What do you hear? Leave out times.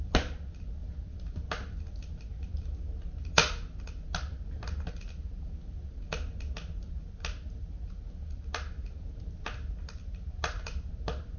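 Wood fire crackling in a home fireplace: irregular sharp pops and snaps, about a dozen of them loud, over a steady low rumble.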